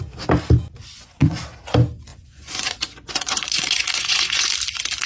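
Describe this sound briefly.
Paper packing materials being handled: tissue paper and paper tape rustling, crinkling and tearing in two long stretches, with a few sharp knocks in between.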